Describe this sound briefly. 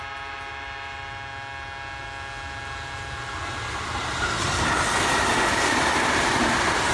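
A steady hum of many held tones.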